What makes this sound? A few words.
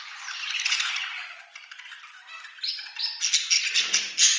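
budgerigar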